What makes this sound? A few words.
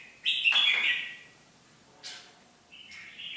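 bulbul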